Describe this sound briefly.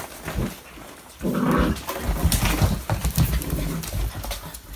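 Puppies play-fighting on a laminate floor: claws clicking and scrabbling, bodies bumping.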